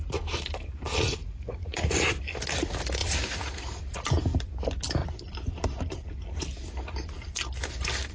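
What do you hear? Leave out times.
A person biting into and chewing a soft-bun roast beef sandwich topped with gravy and cheese curds, close to the microphone: irregular chewing and mouth smacks.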